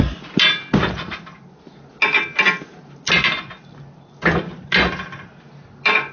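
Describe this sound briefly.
Steel sawmill frame parts and hardware knocking and clinking as they are handled and fitted together by hand: many irregular sharp knocks, some with a short metallic ring.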